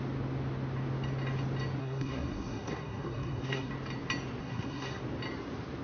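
Indoor room tone with a steady low hum, like ventilation, that fades out about two and a half to three and a half seconds in. Over it, from about a second in, come scattered light clicks and ticks.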